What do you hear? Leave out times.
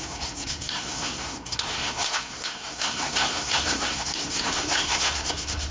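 A whisk stirring a strawberry and gelatin mixture in a metal saucepan.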